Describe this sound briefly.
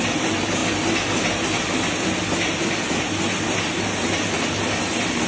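Horizontal flow-wrap packaging machine running steadily, wrapping trading cards in clear film at full speed: a continuous mechanical noise with a steady low hum.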